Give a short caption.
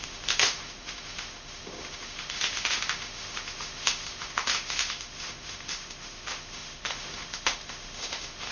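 A heavily taped parcel being torn and cut open by hand: irregular bursts of crinkling, crushing and tearing packaging.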